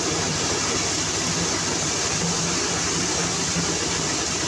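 Diesel-driven mobile corn sheller running under load, shelling husked corn: a steady, loud mechanical din of the threshing drum and cobs, with a low engine hum beneath.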